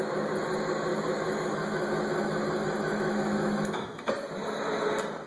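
The Sharp knee mill's VFD-driven three-phase power knee lift motor running steadily, moving the knee with a gear hum. It stops about three and a half seconds in, followed by a click or two.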